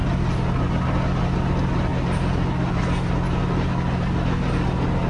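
Engine of a wooden outrigger boat running steadily under way, a constant low drone that holds the same pitch and level throughout.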